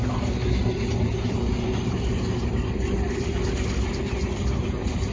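Boat motor running steadily at trolling speed: a constant low hum with a steady tone above it.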